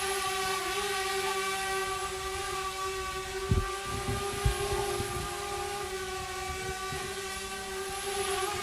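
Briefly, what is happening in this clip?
Multirotor drone's propellers and motors giving a steady high buzz, its pitch dipping and wavering slightly as it manoeuvres.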